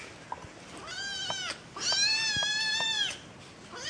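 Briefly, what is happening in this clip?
Kittens meowing over and over in short, high, thin cries, one after another. Stretches of rapid clicking run under some of the meows.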